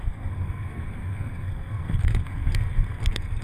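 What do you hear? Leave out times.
Electric mountain bike running fast down a dirt forest singletrack: a steady low rumble of wind on the microphone and tyres on dirt, broken by frequent clicks, knocks and rattles as the bike hits bumps.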